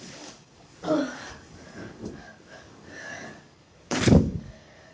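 Short breathy vocal sounds, like gasps, with one loud one about a second in. A loud thump close by comes about four seconds in.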